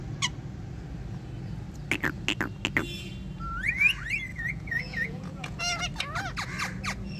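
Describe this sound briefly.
Rose-ringed (Indian ringneck) parakeets calling.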